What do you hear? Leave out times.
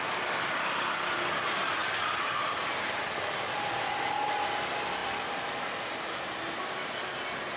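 Street traffic with motorbikes and cars passing.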